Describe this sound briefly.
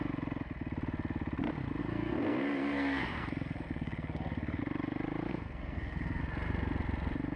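Kawasaki KX450F dirt bike's single-cylinder four-stroke engine running while being ridden, the throttle worked on and off.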